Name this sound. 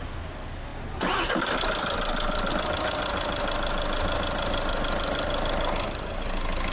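diesel engine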